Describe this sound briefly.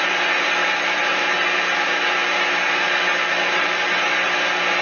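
A steady, unchanging buzzing drone with a hiss laid over it, holding one level with no beat or breaks.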